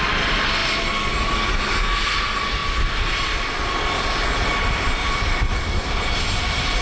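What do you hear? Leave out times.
Jet airliner engines.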